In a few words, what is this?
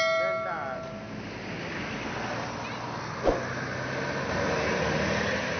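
bus horn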